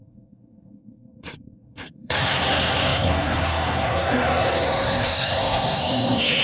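New Holland TD80D tractor's diesel engine running steadily under load while its mounted mower cuts green oats, a constant engine drone under a heavy hiss. It starts suddenly about two seconds in, after two short clicks over a faint low rumble.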